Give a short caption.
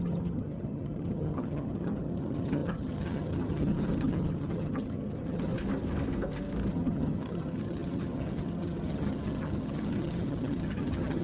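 Kubota SVL75-2 compact track loader's diesel engine running hard while its Skidpro brush cutter head chews through brush: a steady, loud machine rush with frequent cracks and snaps of wood.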